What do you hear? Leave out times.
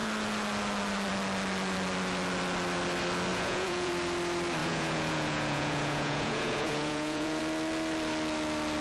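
Onboard sound of a Honda sport bike's engine at track speed, with wind rush. Its pitch falls as the rider slows for corners and climbs again under acceleration.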